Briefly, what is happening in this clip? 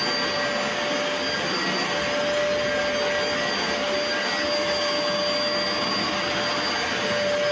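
Bissell Pet Pro upright carpet cleaner running steadily while it is worked over shag carpet. Its motor gives a constant whine, and the loudness rises and falls slightly.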